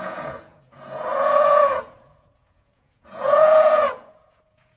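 African elephants trumpeting: four calls of about a second each with short pauses between, the middle two the loudest.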